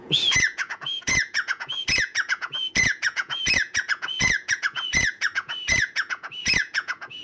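Caged male grey francolin (dakhni teetar) calling for its mate. It gives a loud, shrill phrase of sharp falling notes, repeated about nine times in quick, even succession.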